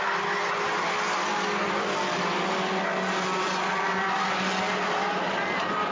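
A pack of Outlaw-class stock cars racing around a short oval track, many engines running together in a steady, continuous din as the cars pass.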